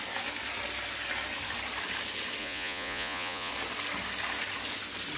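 Steady stream of tap water pouring and splashing into a plastic basin of fish as they are rinsed and moved about.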